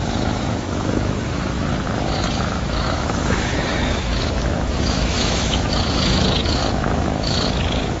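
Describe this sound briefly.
Five-month-old kittens purring close to the microphone: a steady, soft, low rumble, with a few faint clicks.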